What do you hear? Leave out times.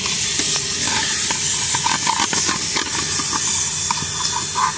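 Car wash vacuum hose sucking air at the nozzle.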